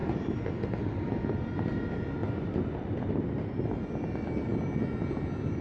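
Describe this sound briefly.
New Year's fireworks and firecrackers going off all over a city: a dense, nonstop crackle of many bangs near and far.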